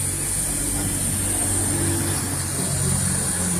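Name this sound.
impact wrench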